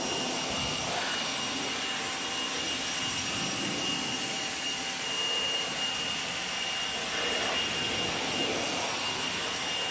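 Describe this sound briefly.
DeWalt 60V cordless leaf blower running steadily at full speed: a high, steady whine over a loud rush of air, blasting rinse water out of an engine bay.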